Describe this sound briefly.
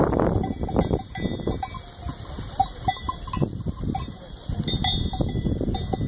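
Large flock of sheep passing close by: bells clinking, occasional bleats and rustling through the grass, over a low rumble of wind on the microphone.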